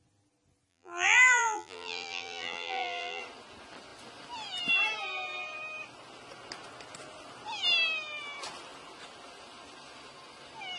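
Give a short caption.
Domestic cat meowing over and over. First come a few meows.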